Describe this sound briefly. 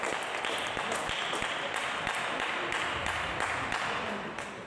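Table tennis balls clicking off paddles and tables in a busy hall, a quick run of sharp ticks over a background of voices.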